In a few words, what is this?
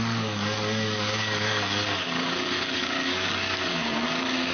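model airplane engine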